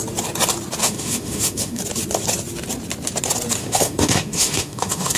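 Pleated craft paper rustling and crinkling as it is handled, with a few sharper paper snaps about four seconds in as the folded fan is swung open.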